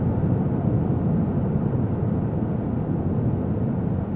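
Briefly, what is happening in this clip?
Car driving at road speed, heard from inside the cabin: a steady low drone of road and engine noise.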